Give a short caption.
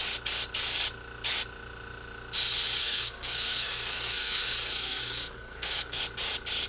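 Pressurized spray hissing in short blasts, aimed into a carburetor's jets and passages to clear them.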